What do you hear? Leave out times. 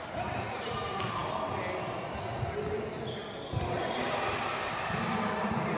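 Basketball being dribbled and bouncing on a hardwood gym floor, amid indistinct voices echoing in a large hall.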